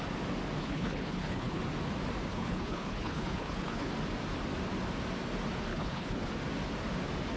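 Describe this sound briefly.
Steady rush of a river and a small waterfall flowing through a narrow rock slot canyon.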